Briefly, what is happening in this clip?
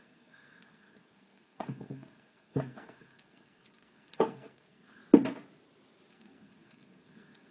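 Kitten's claws scratching and scrabbling on the bark of a pear tree as it clings and climbs down the trunk, in short separate bursts.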